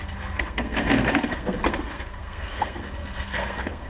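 A cloth rag rubbing over the metal gasket surface of the rear differential housing, wiping off oil before the cover is refitted, with scuffs and light knocks and a steady low hum underneath.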